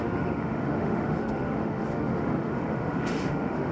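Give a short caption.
Steady roar of a Boeing 737-900ER's passenger cabin in cruise flight: jet engine and airflow noise, with a faint steady hum in the first part.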